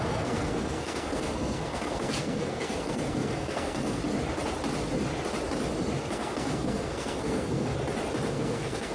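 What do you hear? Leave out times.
JR Freight EF66 electric locomotive passing through, hauling a long container freight train.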